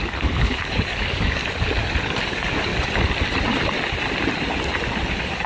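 Rain runoff water rushing: a steady noisy rush with an uneven low rumble and scattered small clicks and splashes.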